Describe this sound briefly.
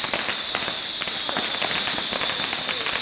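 A mass of babypijlen, tiny bottle rockets, launching all at once: a dense, unbroken crackle of rapid pops over a steady high-pitched hiss.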